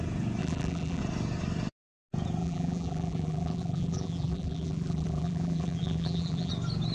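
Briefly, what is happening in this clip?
A steady, low engine-like drone, cut off briefly several times.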